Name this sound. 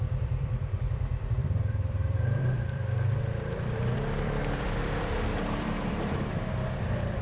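UTV engine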